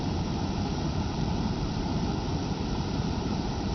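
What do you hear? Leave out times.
Small waterfall cascading over rocks: a loud, steady rush of white water.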